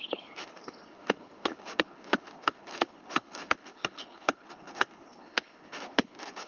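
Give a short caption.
Hatchet chopping a fresh birch spoon blank held against a rotten log.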